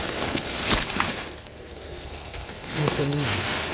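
Rustling and crackling in dry leaves and brush, with a quieter lull in the middle and a brief voice about three seconds in.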